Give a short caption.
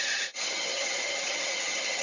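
Bandsaw running and cutting through a thick wooden timber: a steady whine with the rasp of the blade in the wood, broken by four brief dropouts.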